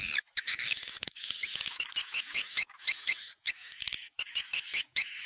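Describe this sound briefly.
Swiftlet lure call track for drawing birds into a swiftlet house at dusk ('tarik senja'): dense, rapid, high-pitched swiftlet twittering and chirping in close bursts with short breaks.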